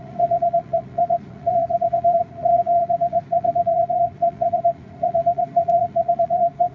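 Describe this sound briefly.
Amateur radio Morse code (CW) signal on the 160-metre band, heard through a receiver as a keyed tone of about 700 Hz beeping out dots and dashes.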